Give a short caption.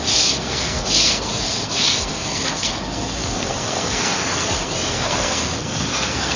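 Carbon fishing pole being shipped out hand over hand.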